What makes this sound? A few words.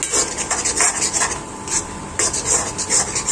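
spoon in pan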